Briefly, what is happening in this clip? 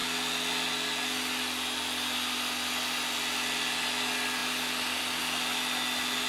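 Harbor Freight dual-action polisher running at speed 5, a 4-inch orange foam pad with cutting compound working scratches out of car paint.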